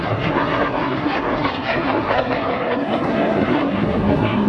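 MiG-15UTI jet trainer flying past, its single centrifugal-flow turbojet giving a steady rushing jet noise at a constant level.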